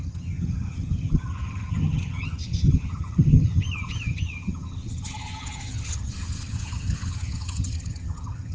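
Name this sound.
ambience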